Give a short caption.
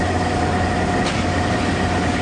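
Heavy industrial feed machinery with a gear drive running continuously and loudly.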